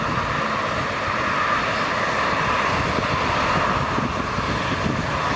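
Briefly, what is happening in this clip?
Airbus A321 airliner's jet engines running on final approach and landing: a continuous jet roar, with a thin whine that falls in pitch as the aircraft passes.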